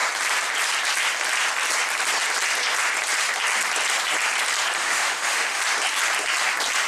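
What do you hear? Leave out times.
Theatre audience applauding: dense, steady clapping from many hands that holds at an even level throughout.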